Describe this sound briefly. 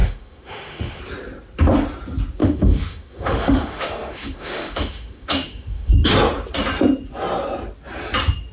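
Knocks and creaks from the metal frame of a free-standing pull-up station and a man's hard breathing as he does his last two pull-ups.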